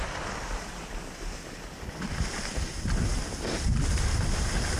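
Wind buffeting the microphone, with the hiss of skis running over snow. It grows louder from about three seconds in.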